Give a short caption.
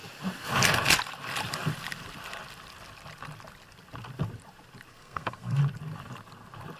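Jet ski crossing rough, choppy water.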